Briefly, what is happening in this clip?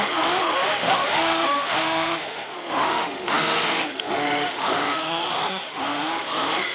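Two large-scale RC cars' 26cc two-stroke petrol engines running hard, their pitch climbing and dropping over and over as the throttle opens and closes, the two engines overlapping.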